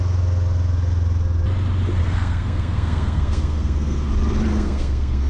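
Subaru STi's turbocharged flat-four running under way with a loud, steady low drone, heard from inside the cabin. The engine is blown, which the owner's tags put down to a spun bearing and ringland damage, and it is making a racket.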